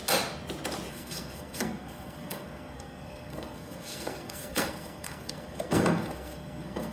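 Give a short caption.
Clicks and clunks of hands handling an anaesthetic machine, with the Tec 7 vaporizer gripped and checked on its mount. There are about eight sharp knocks.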